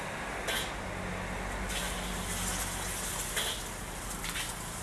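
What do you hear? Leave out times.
A metal ladle scraping and knocking in a steel wok a few times, over a steady low rumble of street traffic.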